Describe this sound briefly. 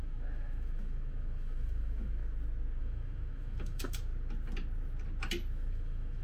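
Front caster fork and wheel of an electric wheelchair being rocked and turned by hand, giving a few scattered metallic clicks and knocks over a steady low hum.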